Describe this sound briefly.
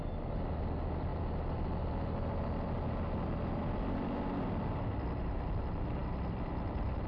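Detroit Diesel Series 60 12.7-litre diesel engine of a coach running loud and steady under way, through an Allison B500 automatic transmission.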